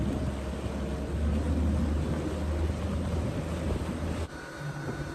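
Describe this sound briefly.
Motorboat engine running steadily.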